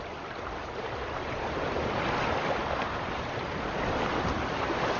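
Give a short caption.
A Land Rover Discovery ploughing through a flooded, muddy off-road track.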